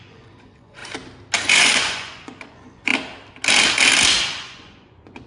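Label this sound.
impact wrench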